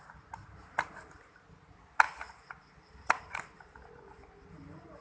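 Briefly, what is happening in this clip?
A few sharp clicks and small taps of a screwdriver tip prying at a blender motor's metal bracket and plastic housing.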